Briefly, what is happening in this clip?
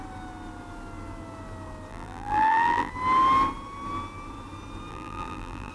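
Fire engine siren wailing.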